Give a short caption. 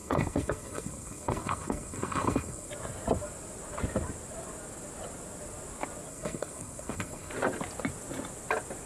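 Hard knocks and clicks come at irregular intervals as hand tools and pieces of wood are handled on a wooden workbench.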